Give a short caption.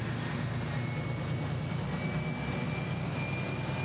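A 2TE10-series two-section diesel freight locomotive passing close by.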